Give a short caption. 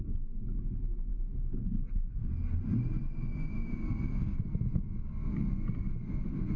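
Toyota FJ40 Land Cruiser's engine working at crawling speed, revving up and falling back again and again as the truck climbs over rock ledges.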